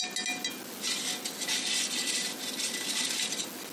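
A quick run of light clinks with short ringing tones in the first half second, then a faint soft rustling.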